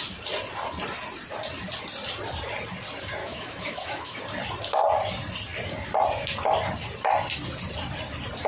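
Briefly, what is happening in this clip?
Water splashing and dripping in a basin as something is washed by hand.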